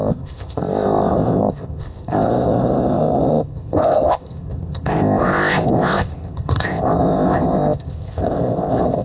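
Puppy growling while biting into an apple, in about six bouts with short pauses between them, and one short higher cry about three and a half seconds in.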